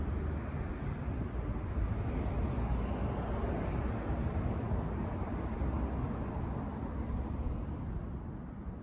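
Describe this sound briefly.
Steady city road traffic noise.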